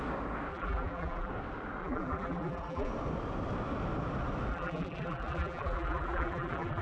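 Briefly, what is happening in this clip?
Heavy wind rush over the microphone of a Dualtron X Limited electric scooter riding at speed.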